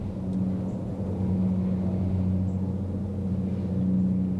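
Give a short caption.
Steady drone of an engine or machine running at a constant speed: a low hum that swells and eases slightly without changing pitch.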